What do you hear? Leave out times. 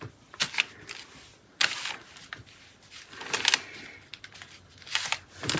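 Wet paper netting being handled, scrunched and pulled apart by hand: short bursts of crinkling and tearing with quiet gaps between them.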